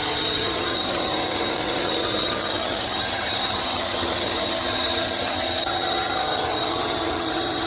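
Pressure-washer motor running steadily, a hum with several constant whining tones, while a ceiling-cassette air conditioner is rinsed under a plastic washing cover.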